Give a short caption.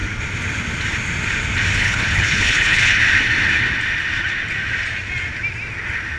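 Wind noise on the microphone from a paraglider's flight.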